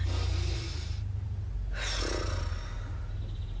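A woman breathing deeply in a slow breathing exercise: a long, audible breath out during the first second, then a shorter breath about two seconds in. A steady low rumble runs underneath.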